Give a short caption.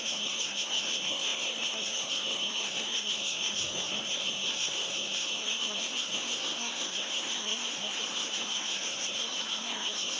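A steady rushing noise.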